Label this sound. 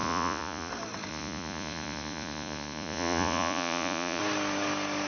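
leaf blower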